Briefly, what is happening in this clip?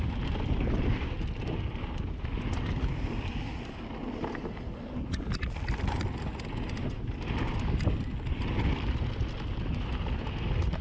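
Rocky Mountain Slayer mountain bike ridden downhill on a dirt trail: wind rushing over the GoPro's microphone, tyres rolling over dirt and stones, and the bike rattling with frequent clicks and knocks.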